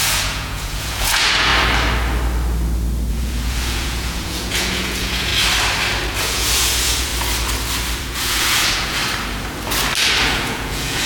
chamber cistern, wine cellar, Maribor - sound of a scroll book ”on nothing”
paper, steps, echo
Maribor, Slovenia, 21 October, 13:00